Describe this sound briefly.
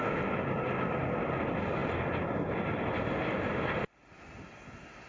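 Jet engines of departing airliners at takeoff thrust: a four-engined Boeing 747 passes close and loud.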